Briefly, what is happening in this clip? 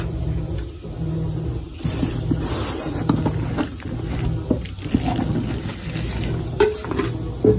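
Emeril Lagasse pressure cooker–air fryer being handled: scattered knocks and clatters of its lid and inner pot.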